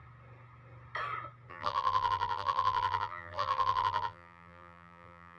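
A woman choking on a mouthful of food: a short cough, then two runs of rapid, high-pitched stuttering coughs and gasps, each lasting a second or so.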